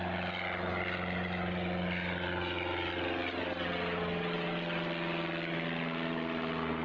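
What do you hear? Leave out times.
Low-flying plane passing overhead.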